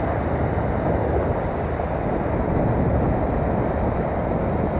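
Twin outboard motors on a fishing boat running steadily at speed, a low even drone with wind buffeting the microphone.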